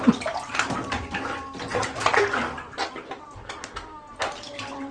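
Bathwater splashing and sloshing in a filled bathtub as a hand swishes a tennis ball through it beside a puppy, in irregular splashes. Near the end a steady held tone with several pitches begins.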